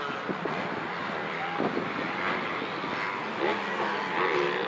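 Soccer players shouting short calls to each other across the pitch, over a steady background rush of wind and distant highway traffic.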